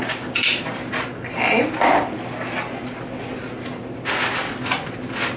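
A cardboard shipping box being opened by hand: packing tape slit with a small tool and the cardboard flaps pulled back, giving a few sharp scrapes and rustles, the loudest about one and a half seconds in.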